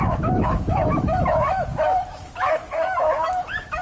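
Beagles baying on a rabbit's trail: a rapid run of short, rising-and-falling bays from more than one dog, overlapping at different pitches, the sound of the pack running the rabbit.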